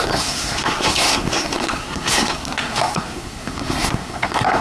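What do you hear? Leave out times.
Cardboard boxes and clear plastic packaging being handled: scattered rustling, scraping and light knocks as items are shifted and a boxed figure is opened.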